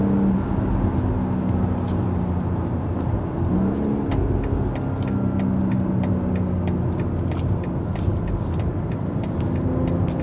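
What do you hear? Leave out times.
BMW X3 M40i's 3.0-litre twin-scroll turbocharged straight-six engine and stock exhaust, heard from inside the cabin while driving.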